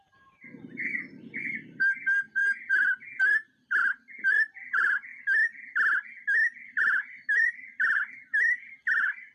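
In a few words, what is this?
bird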